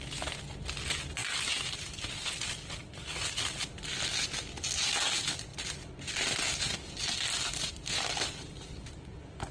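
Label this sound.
bubble wrap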